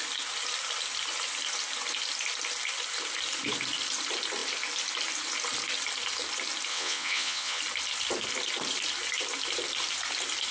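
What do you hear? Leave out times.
Masala-coated chicken drumsticks shallow-frying in oil in a nonstick wok: a steady crackling sizzle, with a few soft knocks scattered through it.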